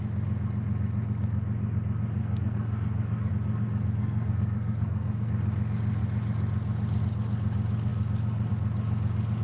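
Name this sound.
diesel locomotive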